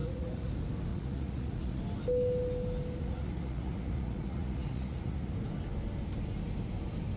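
Airliner cabin noise heard from a window seat during descent: a steady low rumble of the jet engines and airflow. Two short ringing tones sound, one at the start and one about two seconds in, each fading out within about a second.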